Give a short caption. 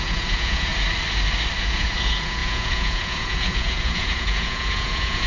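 Go-kart engine running continuously, its pitch drifting slowly up and down, over a heavy low rumble.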